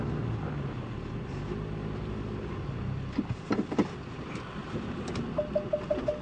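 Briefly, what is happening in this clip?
Ford Bronco's engine running steadily at crawling speed.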